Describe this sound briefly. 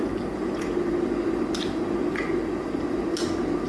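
Wet mouth sounds of a person eating saucy chicken with her fingers.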